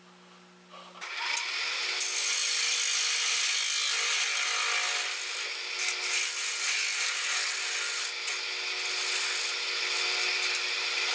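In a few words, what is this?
wood lathe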